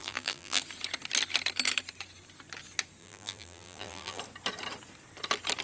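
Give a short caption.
Folding camp furniture being taken down and packed.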